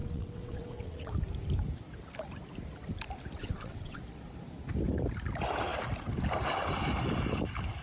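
Water sloshing and splashing around a person wading through a canal, louder from about halfway through as the wading gets heavier in shallower water, with wind buffeting the microphone.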